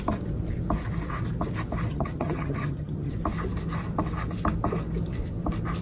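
Writing by hand with a pencil: short scratching strokes and small ticks of the tip on the page, coming a few times a second at an uneven pace, over a steady low hum.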